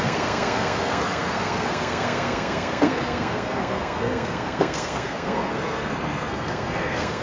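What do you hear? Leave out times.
Steady outdoor city street noise, a traffic-like rumble and hiss.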